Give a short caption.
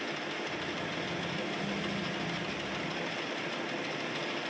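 Metal lathe running steadily, its spindle and chuck turning at speed with a continuous even machine hum.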